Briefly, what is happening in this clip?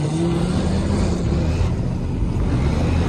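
The Cummins-diesel-swapped 1950 Cadillac accelerates hard: its diesel engine revs up with a high whistle climbing alongside, over-fuelled enough to blow thick black smoke.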